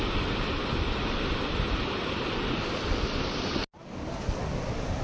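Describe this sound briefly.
Steady rush of river water flowing over rocks.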